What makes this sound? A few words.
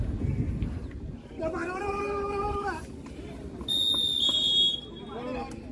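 whistle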